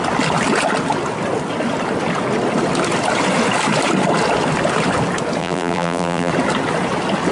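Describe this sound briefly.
Small sea waves lapping and washing on the shore.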